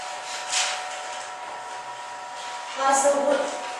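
A woman speaking in short snatches, over a steady hum.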